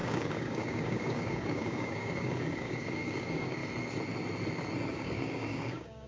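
Electric food chopper's motor running at full speed, its blades chopping raw pork chunks in the bowl, with a steady high whine over the rattle of the meat. It starts suddenly just after the beginning and cuts off near the end.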